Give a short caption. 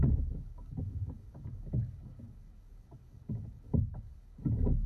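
Edon TS515 rowing shell being sculled.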